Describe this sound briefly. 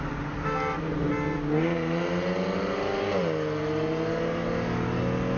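Turbocharged four-cylinder engine of a 2018 Hyundai Elantra Sport accelerating hard, heard from inside the cabin. Its pitch climbs steadily and drops back at each upshift, several times over.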